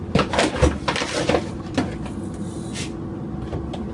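Dry rice being scooped out of a plastic bag with a cup and poured: the bag crinkles and the grains rattle and pour in a run of short bursts during the first second and a half, with a couple more later.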